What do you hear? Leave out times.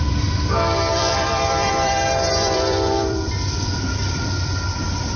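Approaching diesel freight locomotive sounding its multi-chime air horn in four blasts, long, long, short, long, the standard signal for a grade crossing, over the steady rumble of the train.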